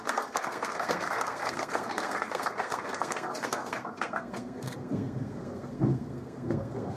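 Audience applauding: dense clapping that thins out about halfway through.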